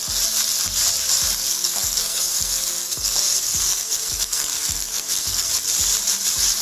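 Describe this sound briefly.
Diced meat with onion, garlic and tomato sizzling in hot oil in a granite-coated wok, stirred with a spatula.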